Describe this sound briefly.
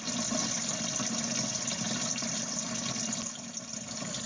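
Steady stream of tap water pouring and splashing into the plastic wash tub of a Zeny portable washing machine as the tub fills for a wash cycle.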